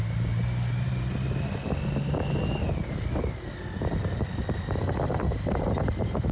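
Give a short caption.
BMW K75 motorcycle's three-cylinder engine running at low road speed.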